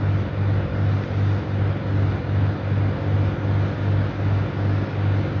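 A steady low hum that swells and fades about two to three times a second, over a faint even hiss.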